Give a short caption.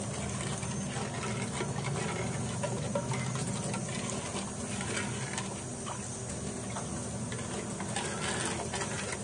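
Liquid being stirred with a plastic ladle in a large aluminium pot: steady swishing and sloshing, with many small clicks as the ladle knocks and scrapes against the pot, while a mint-flavoured drink is mixed.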